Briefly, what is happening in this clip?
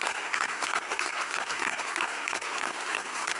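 Applause from a roomful of people clapping.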